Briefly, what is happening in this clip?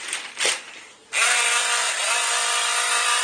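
Tyco Monster Traxx RC toy's electric drive motors and gearboxes whirring in many short stop-start bursts.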